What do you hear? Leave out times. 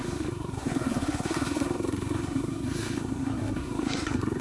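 Single-cylinder 150 cc motorcycle engine running at low speed.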